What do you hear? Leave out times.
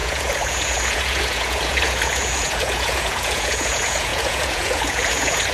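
River water running steadily, an even rushing wash.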